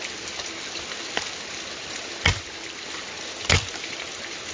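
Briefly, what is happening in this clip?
A cleaver chopping through the ends of bamboo strips against a wooden block.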